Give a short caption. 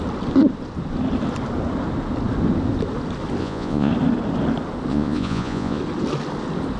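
River water rushing and splashing around a kayak as it is paddled through whitewater.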